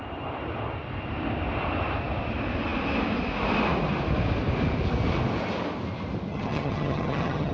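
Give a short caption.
Twin-engine jet airliner climbing out at takeoff power.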